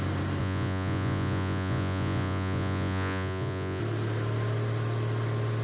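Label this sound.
diesel engine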